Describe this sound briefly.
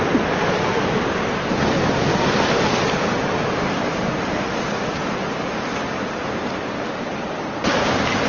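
Ocean surf rushing and breaking in a continuous wash, with some wind on the microphone.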